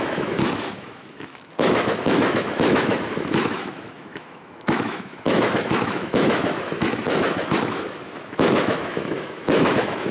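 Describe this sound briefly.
Luypaers 8456 Asiatic Wildcat consumer firework cake firing shot after shot.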